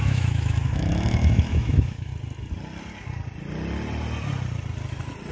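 Small motorcycle engine running as it is ridden, revving up and easing off: the note rises over the first two seconds, drops away, then climbs again a couple of times toward the end.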